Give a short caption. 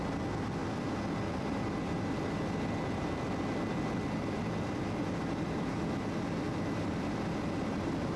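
Bell 407 helicopter in steady cruise, heard from the front seat inside the cabin. Its turbine engine and rotors make an unbroken dense drone, with a thin steady high tone running over it.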